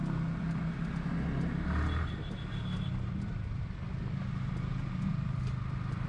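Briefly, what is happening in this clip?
Yamaha R15 V3's single-cylinder engine running as the motorcycle is ridden, its note rising and falling a few times with throttle and gear changes.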